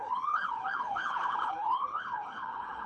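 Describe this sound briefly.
Loud emergency-vehicle siren.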